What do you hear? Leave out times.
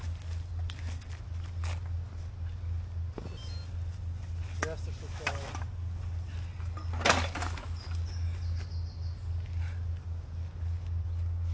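Luggage being hauled up a steep, muddy dirt slope.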